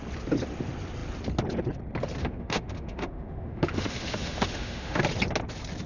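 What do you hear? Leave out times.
A pot and a frying pan being handled on a stovetop: a string of irregular knocks, clinks and clatter over a steady low hum.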